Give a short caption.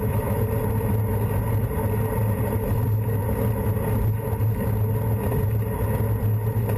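Steady, loud rumble of wind and road vibration on a handlebar-mounted GoPro action camera while riding a bicycle, unbroken throughout.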